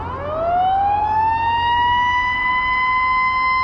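A siren winding up: one tone rising in pitch over the first second or so, then holding steady and loud.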